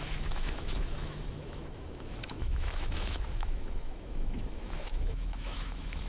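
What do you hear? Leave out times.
Steady low rumble of boat and wind noise on a bass boat, with a faint hum at times. Over it come several sharp clicks and knocks from handling the baitcasting rod and reel as a swim jig is worked along the bottom.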